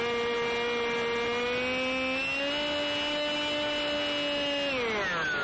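Electric motor and propeller of a UM Stryker micro RC plane whining in flight over a steady hiss. The pitch holds steady, steps up a little about two seconds in, then falls steeply near the end before starting to rise again.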